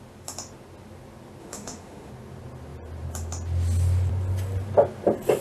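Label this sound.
computer keyboard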